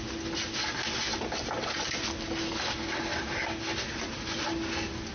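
Hands wiping and handling the cowling of a 1960s 7 HP ESKA outboard motor during cleaning with carb cleaner: a series of short, irregular rubs and scuffs.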